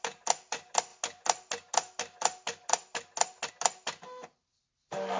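Silhouette Portrait 2 cutting machine clicking repeatedly as it adjusts its AutoBlade to the depth set for glossy vinyl, about two clicks a second. The clicks stop about four seconds in, and after a short silence a different steady sound starts.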